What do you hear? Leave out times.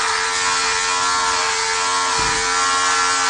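Electric shaver running with a steady buzz as it is drawn over the back of a shaved scalp.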